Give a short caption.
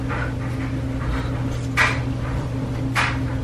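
Kitchen clatter.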